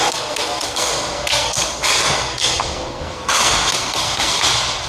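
Airsoft gunfire in an indoor close-quarters arena: irregular sharp snaps and knocks of guns firing and BBs striking plywood barricades, a few a second at times, echoing off the hall.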